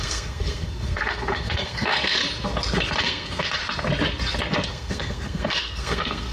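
Irregular metallic clicks and clinks of a bolt and washer being threaded by hand into the corner bracket of a metal table leg, starting about a second in.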